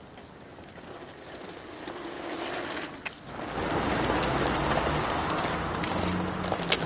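Street noise with a vehicle passing, then a run of sharp clicks and knocks near the end.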